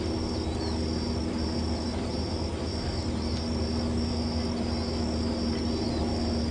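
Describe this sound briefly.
Insects chirping in a steady, evenly pulsing high-pitched trill over a low steady hum.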